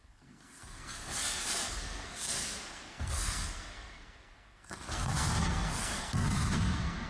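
Karate gis snapping and sharp forced breaths out with each technique as three karateka perform a kata in unison, feet thudding on foam mats. It comes as a series of sudden swishing bursts, the loudest two near the end with a low thud.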